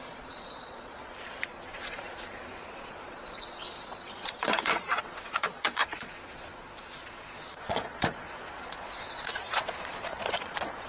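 Hard clicks and clacks of tools and cable being handled around an aluminium equipment case, the loudest cluster about four and a half seconds in and more near the end. A bird chirps faintly a couple of times early on.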